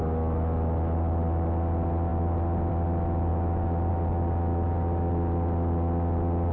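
Kawasaki Ninja 250 parallel-twin engine held at steady revs while riding, its tone dropping lower near the end as the revs change.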